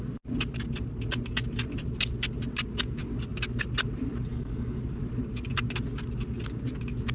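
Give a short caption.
Irregular sharp clicks and taps from hand work on a small piece of pine, over a steady low hum.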